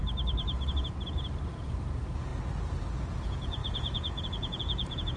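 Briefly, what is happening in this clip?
A high, fast-pulsed trill from a bird or insect, in two long runs, over a steady low outdoor rumble.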